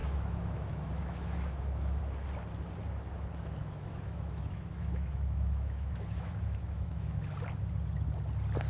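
Windy seashore ambience: a steady low rumble of wind on the microphone over an even hiss of wind and water, with a few faint clicks.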